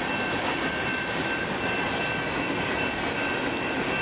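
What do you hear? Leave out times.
Empty coal train cars rolling past close by: a steady, loud rush and rumble of steel wheels on the rails, with a steady high-pitched tone throughout.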